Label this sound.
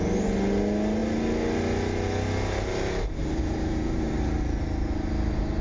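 car engine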